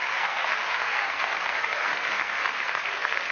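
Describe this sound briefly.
Audience applause: dense clapping that holds steady throughout.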